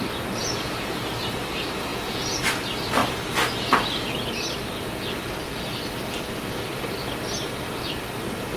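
A few light clicks and knocks, four close together about three to four seconds in, from parts or the trimmer being handled, over a steady faint hiss. Faint high chirps of small birds come and go throughout.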